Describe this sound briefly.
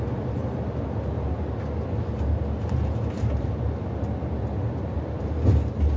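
Cabin noise of a FlixBus coach driving at speed: a steady low engine and road rumble with tyre hiss, and a few brief clicks or rattles.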